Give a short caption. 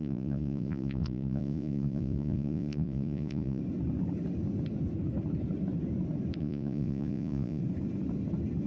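Steady low rumble of an airliner's engines and airflow heard inside the passenger cabin, unchanging throughout.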